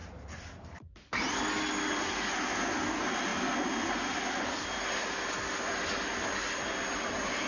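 Pressure washer running steadily with a faint high whine, its water jet blasting grime off a foil-covered exhaust heat shield. It comes in suddenly about a second in.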